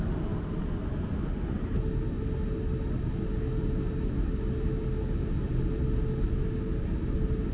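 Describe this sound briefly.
Low rumble inside an electric passenger train carriage as it pulls away from the platform.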